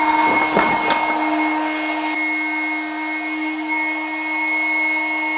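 Marlin GP80B electric boat pump running steadily at one even pitch as it inflates the PVC boat's tubes, its motor just up to speed. A couple of sharp knocks about a second in.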